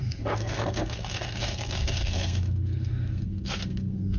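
Thin clear plastic packaging rustling and crinkling as it is handled, with scattered small plastic clicks and taps.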